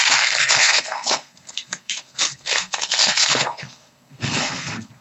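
Plastic wrapper of a hockey card pack being torn open and crinkled in the hands: a dense ripping rustle at first, then a run of short crinkles, and one more brief rustle near the end.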